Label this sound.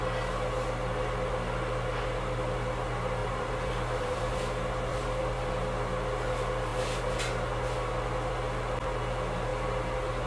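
ventilation fan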